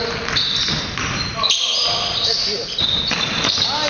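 A basketball bouncing on a hardwood gym floor, with irregular knocks, and short high squeaks of sneakers against the floor, in a reverberant gym among indistinct voices.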